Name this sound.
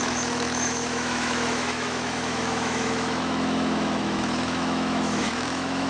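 gas engine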